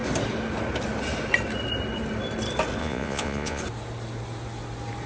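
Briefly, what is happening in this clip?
Steady hum of a restaurant buffet room, with a few light clinks of metal serving tongs against stainless-steel buffet pans.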